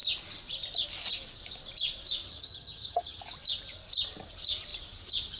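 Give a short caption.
Liquid pouring into a plastic hand-pump sprayer bottle.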